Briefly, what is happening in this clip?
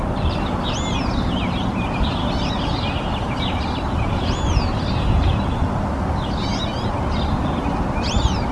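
A goldfinch singing.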